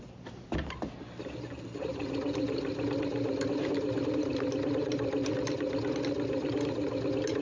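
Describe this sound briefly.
Wooden spinning wheel being treadled.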